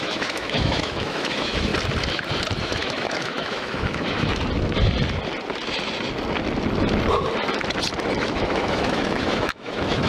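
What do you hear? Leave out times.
Scott Voltage FR 730 downhill mountain bike rolling fast down a dirt trail: steady tyre noise on dirt, constant rattling of the bike with irregular low thumps over bumps, and wind on the microphone.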